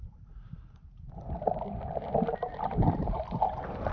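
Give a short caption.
Water lapping and splashing around an action camera held at the surface beside a small sailboat's hull.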